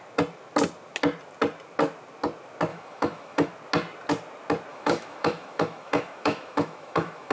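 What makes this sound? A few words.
hand tool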